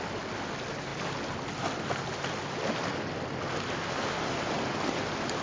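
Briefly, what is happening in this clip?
Wind on the microphone over the rush of wake and surf water as motor yachts pass at speed.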